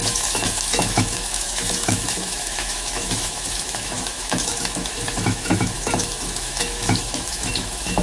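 Minced garlic sizzling in hot oil in a pot, being sautéed toward golden brown. A wooden spatula stirs it, with frequent short scrapes and taps against the pot.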